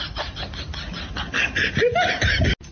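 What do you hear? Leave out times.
People laughing in quick, pulsing bursts.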